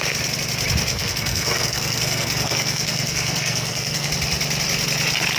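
A small engine or motor running steadily with a low, even hum and a faint hiss above it, with one light click just after the start.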